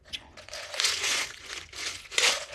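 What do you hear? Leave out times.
Chewing gum close to the microphone.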